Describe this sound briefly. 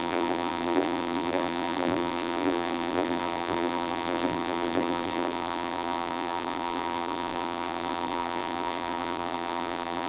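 Bosch Maxx 6 front-loading washing machine filling with water while it senses the load size.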